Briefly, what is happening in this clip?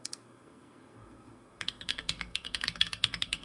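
Typing on a Neo Ergo split ergonomic mechanical keyboard in a plateless build with BSUN Kiki switches.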